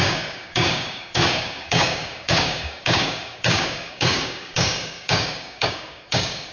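Hammer blows on a steel bushing driver, about fifteen evenly spaced strikes at roughly two a second, each with a short metallic ring, driving the worn kingpin bushings out of a 1932 Ford BB truck's steering spindle.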